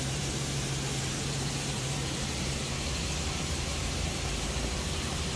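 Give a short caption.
Steady drone of a light helicopter's engine and rotor heard from inside the cabin in flight: a strong low hum under an even rush of noise.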